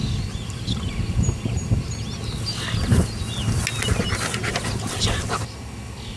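German Shepherd dog panting after running the agility course, with wind rumbling on the microphone. A single sharp click about four seconds in.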